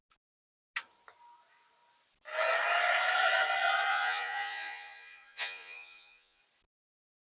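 Heat gun fan running faintly for about two seconds, its whine rising slightly in pitch as it spins up, then fading away, with a single faint click before it and another after it.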